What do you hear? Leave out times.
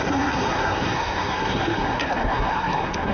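Scuba diver's exhaled bubbles from the regulator, heard underwater.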